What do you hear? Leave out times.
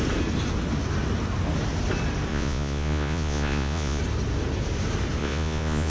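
A freight train of covered steel-coil cars rolling past close by.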